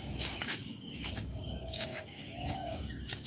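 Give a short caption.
Insects chirring steadily in a high, continuous drone, with scattered soft clicks of footsteps on a dirt path and a few faint short chirps in the later part.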